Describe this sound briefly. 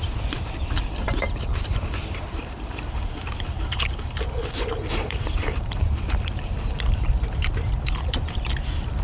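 People eating spicy stir-fried chicken with udon noodles: chewing and slurping, with frequent light clicks of chopsticks on plates and bowls, over a low steady rumble.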